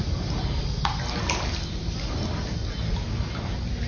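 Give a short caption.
Catfish and a turtle splashing at the water's surface as they snatch bread from a hand held just above it.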